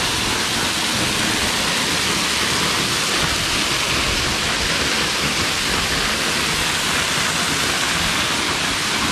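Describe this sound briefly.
Waterfall pouring over a rock bluff.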